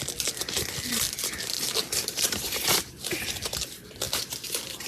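Toy slime packaging being torn and peeled open by hand: irregular crackling and ripping of plastic and cardboard.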